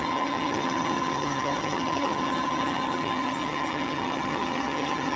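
Manual metal lathe running steadily with an even hum and whine, facing off the end of a solid bar.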